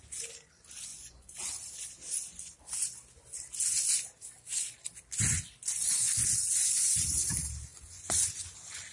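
Radishes being pulled by hand out of soil, with leaves rustling and roots tearing loose in scattered bursts, and a sharp thump about five and a half seconds in.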